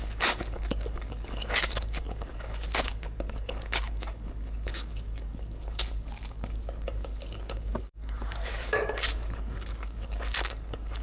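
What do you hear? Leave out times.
Close-miked eating sounds: a person slurping and chewing spicy instant noodles and rice cakes, with many sharp, irregular wet mouth clicks and smacks over a steady low hum.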